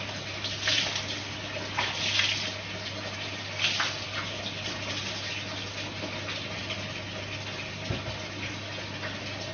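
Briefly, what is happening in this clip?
Water poured from a plastic bucket over a dog's head and back, splashing and dripping onto a tiled floor, with several louder gushes, over a steady low hum.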